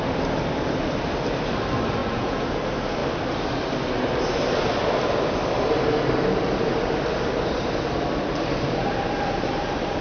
Zürich, ETH, Schweiz - Raumklang, Treppenhaus
Zürich, Switzerland, 8 June 2002, ~13:00